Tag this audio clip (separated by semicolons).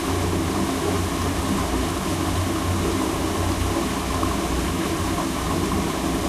intake; sewer; surge; water; well